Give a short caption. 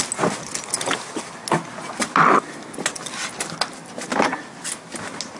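Metal rings and clips on a small dog's collar and leash jingling and clinking as the dog is handled.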